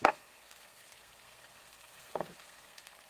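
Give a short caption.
Meat cleaver chopping raw meat into mince on a wooden log chopping block. A few scattered knocks come first.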